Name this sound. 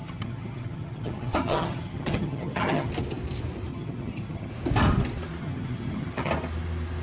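metal pots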